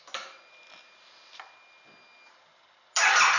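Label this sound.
motorcycle engine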